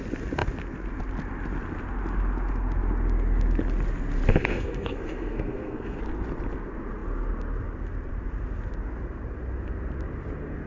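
Outdoor ambience: a steady low rumble with a few sharp clicks, loudest about four and a half seconds in.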